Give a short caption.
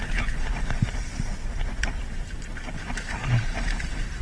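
Wind buffeting the microphone in a steady low rumble, over water splashing at rocks with many small splashes and clicks.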